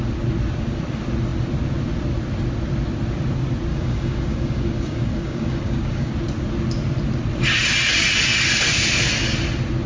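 Steady low rumble of an indoor shooting range's ventilation, with a loud hissing rush lasting about two seconds that starts about seven and a half seconds in.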